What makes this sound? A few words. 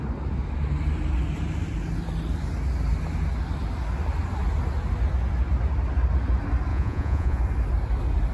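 street traffic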